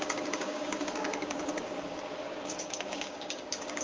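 Hand-held wire whisk beating egg into thick cake batter in a plastic bowl: a fast, uneven run of ticks as the wires strike the bowl, with a sharper click near the end.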